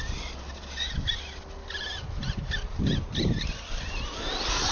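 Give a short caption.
High whine of small electric motors rising and falling in pitch, over wind buffeting the microphone, with a few dull thumps.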